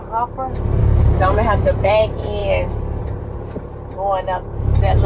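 Indistinct talk over the low rumble of a heavy diesel engine, which swells briefly about a second in and grows louder again near the end.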